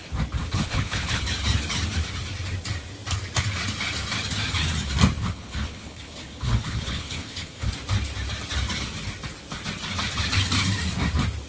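Small electric drive motors and wheels of a Raspberry Pi–controlled toy car running on a wooden floor, a low rumbling hum in stretches that stops and restarts several times as the car is steered by switching keys. A sharp knock comes about five seconds in.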